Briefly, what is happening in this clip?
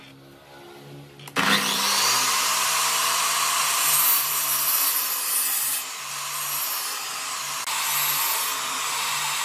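A couple of knocks.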